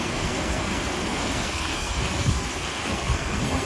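Steady wind noise and ocean surf: an even hiss with a low rumble underneath.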